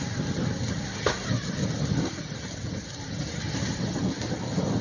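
A burning tractor engulfed in flames: a steady, loud low rumble of fire, with one sharp pop about a second in.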